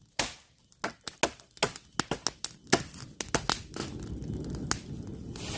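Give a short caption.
Campfire of dry twigs and grass catching and burning.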